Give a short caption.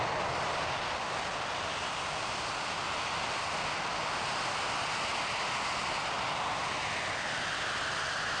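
BAC Lightning F.6's two Rolls-Royce Avon turbojets running on the ground during a static engine run.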